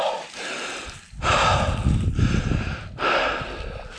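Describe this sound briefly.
A person breathing hard.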